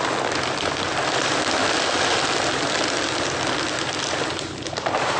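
Dry cat food kibble pouring from a foil bag into a plastic container: a steady, dense pattering rattle of pellets that thins out near the end.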